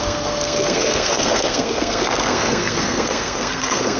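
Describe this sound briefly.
Shallow stream water sloshing and trickling around someone wading through it, over a steady high whine in the background.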